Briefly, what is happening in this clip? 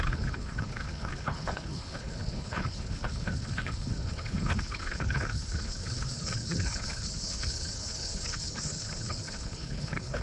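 Wind rumbling on the microphone during a bicycle ride, with scattered short clicks and ticks.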